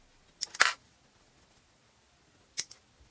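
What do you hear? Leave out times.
Hobby nippers snipping parts off a gold plastic model-kit runner.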